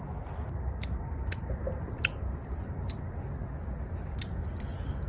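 A man chewing a mouthful of chicken sandwich, with a few sharp clicks over a steady low background rumble.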